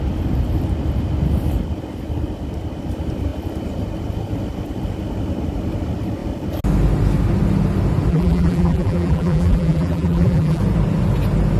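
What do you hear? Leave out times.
Steady low rumble of outdoor background noise.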